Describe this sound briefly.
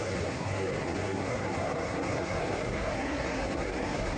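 Fish and shrimp bubble-washing machine running: a steady whine and hum from its aeration air blower, over churning water in the wash tank.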